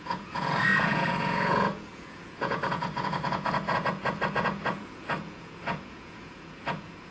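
Stepper motors of a DIY CNC router jogging the router head down toward the workpiece. First comes a continuous move of about a second and a half with a steady pitched hum. Then comes a quick run of short stepping buzzes, about seven a second, and a few single short steps as the head is nudged down in small increments.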